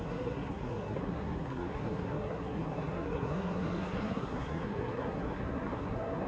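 Steady rooftop ambience: wind rumbling on the microphone over the distant hum of town traffic, with a faint steady tone running through it.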